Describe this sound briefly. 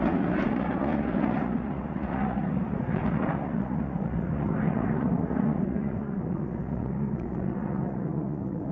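Su-30SM fighter's twin AL-31FP turbofan engines at high power for takeoff.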